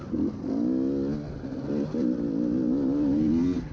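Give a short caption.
KTM 300 EXC TPI two-stroke enduro engine with an FMF exhaust, revving up and down over and over as it is ridden hard. The throttle shuts off briefly several times between bursts of acceleration.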